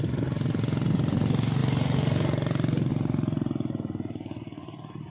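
Small motorbike engine, a scooter close by, running and getting louder to a peak about two seconds in, then fading away as it moves off. A short sharp knock right at the end.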